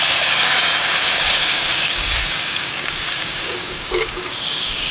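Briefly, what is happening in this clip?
Food sizzling in a hot pan.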